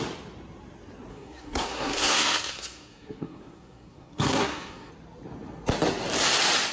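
Aerial fireworks bursting overhead: four sharp bangs a second or two apart. Each bang is followed by about a second of crackling sparks.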